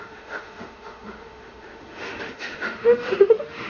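A man panting in short, quick breaths that grow louder about two seconds in, with a brief whining sound from the voice shortly after three seconds in.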